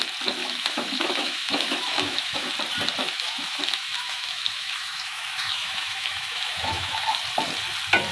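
Finely chopped raw onion sizzling in hot oil with cumin seeds in a non-stick kadai, a steady hiss with constant crackling. A spatula starts stirring and scraping the onion through the pan near the end.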